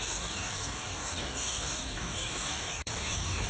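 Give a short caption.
Rainbow lorikeets screeching and chattering continuously in the treetops over a steady hiss of rain.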